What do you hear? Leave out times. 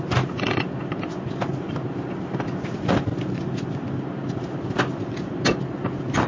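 Metal brake parts and hand tools being handled as a front brake caliper and disc are taken off: scattered clicks, clinks and knocks over a steady background hum.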